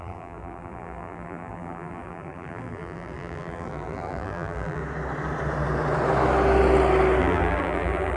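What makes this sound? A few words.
truck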